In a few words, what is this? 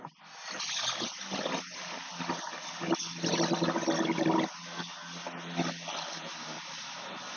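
person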